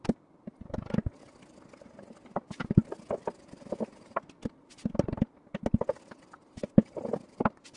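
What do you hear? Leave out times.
Rolling pin rolling and knocking against a wooden table as baklava dough rounds are rolled out and stacked, with many irregular clicks and taps and a soft rustle of dough between them.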